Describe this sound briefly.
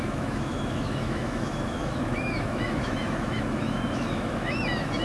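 Car ferry Fosen's diesel engines and propulsion running with a steady low rumble and hum as the ferry manoeuvres.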